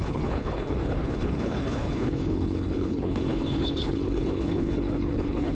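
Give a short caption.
Bajaj Pulsar 125's single-cylinder engine running under way, its pitch climbing slowly as it pulls through the gears and dropping back at each change, over a steady rush of wind and road noise.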